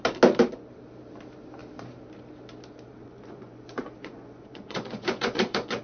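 Rubber mallet tapping plastic push-in nails into the cart's plastic hood to secure it: a quick burst of taps right at the start, a few faint knocks, then a longer, rapid run of about ten taps from about four and a half seconds in.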